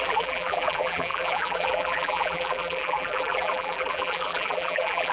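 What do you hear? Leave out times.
Small rocky stream trickling and burbling steadily over stones, a busy, even run of water with many small splashes.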